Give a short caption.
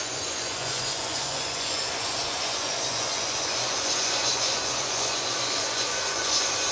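GTD-350 gas turbine engine, run with its free turbine removed, running loud with a high-pitched whine.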